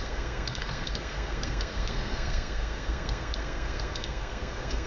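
Scattered clicks of a computer mouse, some in quick pairs, over a faint steady low hum.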